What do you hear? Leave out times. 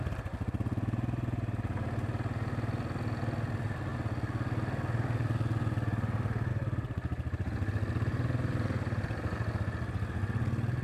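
Yamaha Grizzly ATV's single-cylinder four-stroke engine running steadily at low revs as the quad crawls over a rocky trail.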